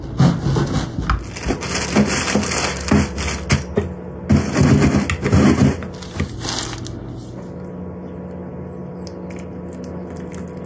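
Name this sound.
plastic bag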